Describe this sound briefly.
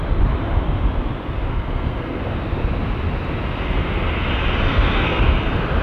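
Twin-engine jet airliner climbing out after takeoff: steady jet engine noise with a deep rumble, wavering slightly in loudness.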